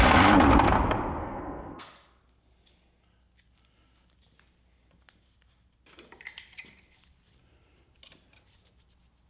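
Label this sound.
hammer and chisel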